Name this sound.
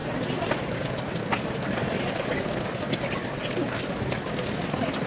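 crowd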